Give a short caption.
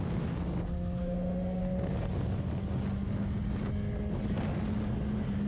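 Kawasaki sport bike's engine running under way, heard from on board.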